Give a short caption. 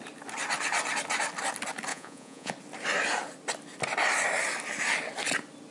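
Hands mixing sticky glue slime that has just been given its activator in a paper bowl: irregular bursts of wet squishing, rubbing and scraping against the bowl, with small sharp pops and clicks.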